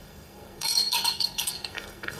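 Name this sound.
cutlery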